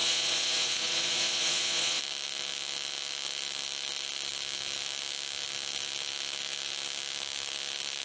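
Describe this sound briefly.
AC TIG welding arc on aluminium, run at about 100 amps.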